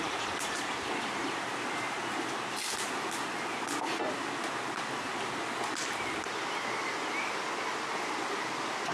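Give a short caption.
Steady outdoor background hiss with scattered short, sharp taps and clicks from raw chicken and dishes being handled on a wooden table.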